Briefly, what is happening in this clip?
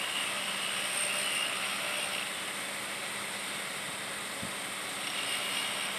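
Rail welding work on a railroad track: the equipment runs with a steady hum under an even noise, and a higher hiss comes and goes in three spells as the worker works the rail, throwing sparks.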